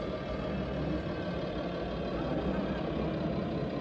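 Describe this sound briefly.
Radio-controlled scale model trucks running with simulated diesel truck engine sound from their onboard sound modules, steady throughout, over a constant background din.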